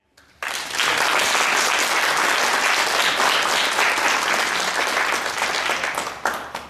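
Audience applauding: dense clapping that starts about half a second in and fades out near the end.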